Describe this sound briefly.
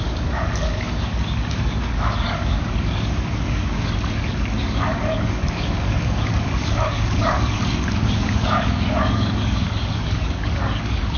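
Outdoor garden ambience.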